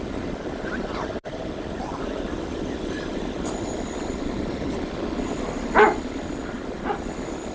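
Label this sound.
dog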